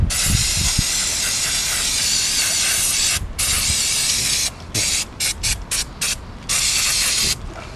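Aerosol spray can spraying onto an engine crankshaft. A long continuous hiss lasts about four seconds, breaks briefly, then runs on. After that come a run of short squirts and one last longer burst.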